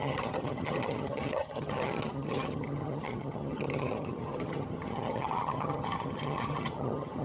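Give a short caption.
Ice cubes scooped and dropped into clear plastic cups, clattering and clinking in several rounds with sharp clicks between.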